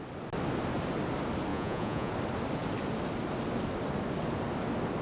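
Steady rushing noise of water, starting abruptly about half a second in and holding even.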